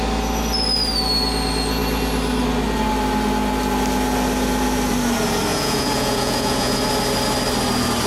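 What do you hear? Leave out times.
Truck engines idling steadily.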